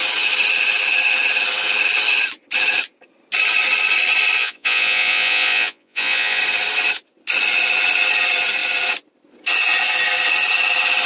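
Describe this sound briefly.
Handheld cordless power sander with a hook-and-loop disc running against a eucalyptus burl bowl spinning on a wood lathe.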